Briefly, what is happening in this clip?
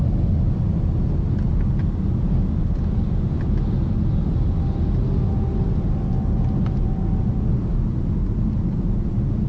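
Steady low rumble of road, tyre and engine noise inside the cabin of a BMW 750d xDrive cruising on the motorway, its quad-turbo 3.0-litre straight-six diesel running evenly with no change in revs.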